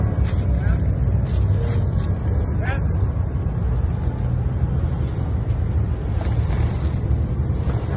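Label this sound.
SUV engine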